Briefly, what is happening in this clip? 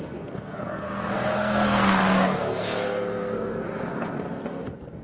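Mosler supercar with a twin-turbocharged 427 cubic inch LSX V8 driving past at speed.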